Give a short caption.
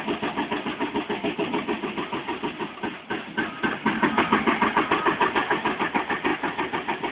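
Diesel engine of heavy construction plant, such as a dump truck or digger, running with a fast, even chugging pulse.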